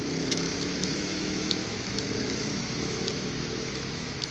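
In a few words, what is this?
traffic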